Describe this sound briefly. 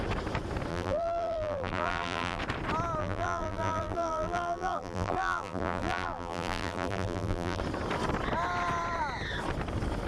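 Riders screaming and whooping over the loud rush of wind on the microphone and the rumble of a steel-on-wood hybrid roller coaster train running the track.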